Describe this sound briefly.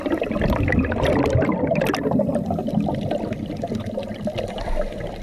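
Underwater rush and rumble of bubbles and splashing water as divers plunge in from a boat overhead, with heavy surges of churning.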